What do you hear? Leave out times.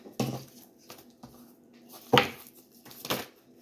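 Deck of tarot cards being shuffled by hand: irregular soft rustles and card snaps.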